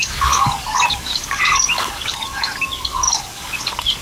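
Birds chirping and calling all around, many short high calls overlapping, with light splashes of water as vegetables are swished by hand in a tub.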